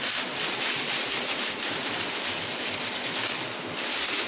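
Strips of plastic grocery bag (plarn) crinkling and rustling as they are pulled through a loop, with a few louder crackles along the way.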